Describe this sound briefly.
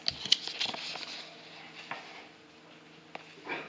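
Stiff paper being handled and cut with a knife blade: crinkling and tearing with scattered sharp clicks.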